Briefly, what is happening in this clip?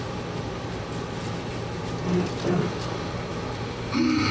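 Steady low hum of room noise in a church sanctuary during a pause.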